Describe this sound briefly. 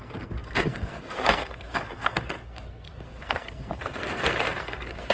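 Hot Wheels blister-card packages (cardboard backing cards with plastic bubbles) being pushed and shuffled by hand in a cardboard bin.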